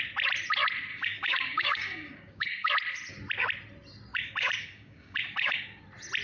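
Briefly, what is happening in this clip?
Common quail calling over and over.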